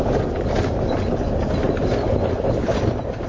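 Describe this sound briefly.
Wind rushing over the microphone, with fat ATV tyres crunching and ticking over a rocky dirt trail as an electric four-wheel-hub-motor ATV creeps uphill. No engine note is heard: the hub motors run almost silently.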